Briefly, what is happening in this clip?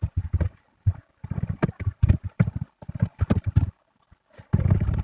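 Computer keyboard being typed on.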